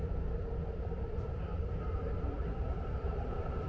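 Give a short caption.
BART rapid-transit train running along the track, heard from inside the passenger car: a steady rumble of wheels on rail.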